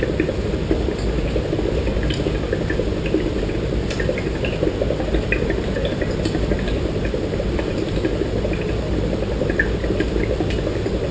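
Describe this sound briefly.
Oxygen flowing through the water of a wall-mounted oxygen humidifier bottle, bubbling steadily with many small scattered pops and ticks.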